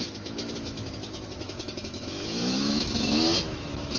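2019 GPXMoto TSE250R two-stroke dirt bike engine, fitted with a Gen 3 pipe, running under way on a trail. The revs climb about halfway through, ease off briefly near the end, then pick up again.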